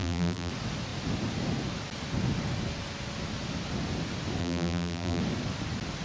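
Steady outdoor noise on a nest camera's microphone: a deep, uneven rumble that swells and fades every second or so, over a faint even hiss.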